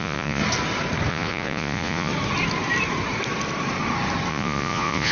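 Steady outdoor background noise, a hiss with faint distant voices, broken by a few sharp clicks about a second in and again near the end.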